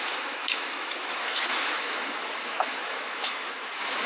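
A few faint, scattered clicks and light plastic handling noise as a mobile phone is fitted into the phone clamp of a remote controller.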